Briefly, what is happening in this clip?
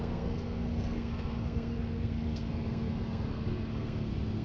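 Alexander Dennis Enviro400 MMC double-decker bus engine and drivetrain heard from on board: a steady hum that climbs as the bus pulls away, holds.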